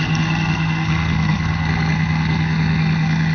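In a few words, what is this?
diesel engine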